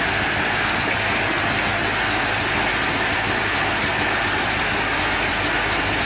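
Flip-top cap closing machine running at high speed, its vibratory bowl feeder rattling plastic caps in a steady dense clatter.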